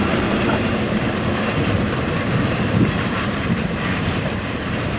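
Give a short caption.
A train of goods wagons rolling past and drawing away, a steady rumbling noise that grows gradually quieter as it recedes, with wind on the microphone.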